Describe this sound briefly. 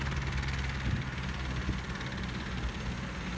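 Medical helicopter running on the helipad just after landing: a steady rotor beat with a faint high turbine whine, getting gradually quieter.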